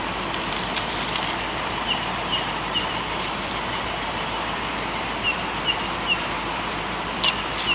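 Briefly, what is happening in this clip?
Steady hum of distant road traffic.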